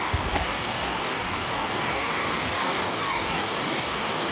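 Artificial rock waterfall pouring steadily into a shallow splash pool, a continuous rush of falling water, with a brief low thump about half a second in.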